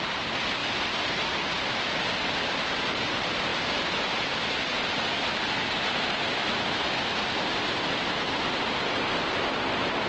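Waterfall pouring close by: a steady roar of rushing white water, swelling slightly near the end.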